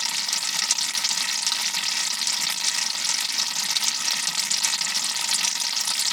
Sound effects > Animals
Freshly caught Crayfish in a cooler, and their crackling words. Mics were placed deeper in the cooler than take #1, with lid on, resulting in a more boxy sound. Des écrevisses fraîchement pêchées dans une glacière, et leur langage de cliquetis et crépitements. Microphones rapprochés, placés à l'intérieur de la glacière, avec le couvercle.